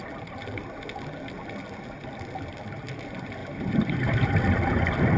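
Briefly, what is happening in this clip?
Scuba regulator breathing heard underwater.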